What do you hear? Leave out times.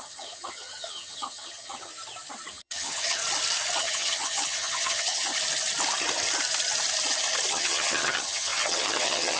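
A run of short clips.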